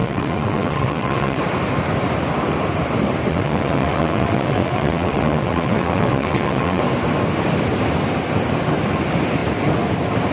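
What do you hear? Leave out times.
Steady rush of wind over the microphone and rain-soaked road noise from a tour bus driving through heavy rain.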